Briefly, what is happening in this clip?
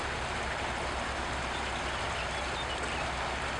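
A steady rushing, water-like hiss with a faint low rumble beneath.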